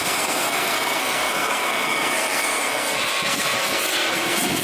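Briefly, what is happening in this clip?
Walkera Furious 320 quadcopter flying overhead, its motors and propellers buzzing with a pitch that wavers as the throttle changes.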